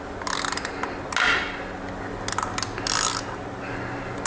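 Hand ratchet clicking in several short bursts as it is worked on an oil filter wrench fitted over the oil filter of a Harley-Davidson Twin Cam Softail, taking up slack before the filter is broken loose.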